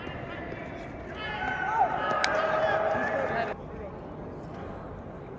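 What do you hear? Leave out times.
Players' voices calling and shouting without clear words over a low murmur of chatter.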